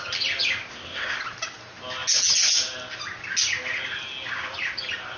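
A small flock of budgerigars chirping and chattering in a run of short, quick, high warbling notes. One louder, harsher call comes about two and a half seconds in.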